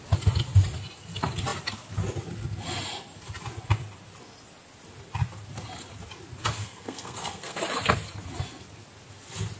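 Scattered light clicks, knocks and rustles of a circuit board and soldering iron being handled while a capacitor is desoldered from the switch-mode power-supply board.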